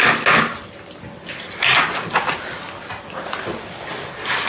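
A few brief rustling and handling noises from small objects being moved about on a table. The loudest comes about half a second in, another near two seconds and a last one near the end.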